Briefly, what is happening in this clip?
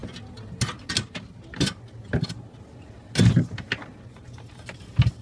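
Irregular clicks, taps and light knocks of metal and glass being handled as a glass-tube defrost heater is worked loose and slid out from under a refrigerator's aluminium-finned evaporator.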